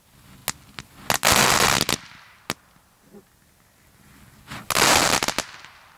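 Magic Stick consumer firework firing: a few sharp pops, then two loud bursts, one about a second in and one about four and a half seconds in, each lasting over half a second.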